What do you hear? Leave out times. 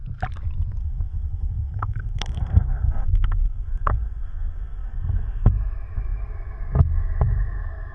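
Muffled sound picked up by a camera held under water.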